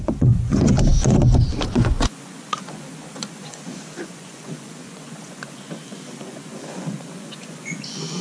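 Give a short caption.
Water splashing and knocks against a fishing kayak's hull while a largemouth bass is fought and landed, in irregular bursts with a low rumble.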